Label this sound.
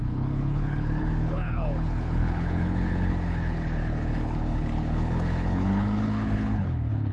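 ATV engine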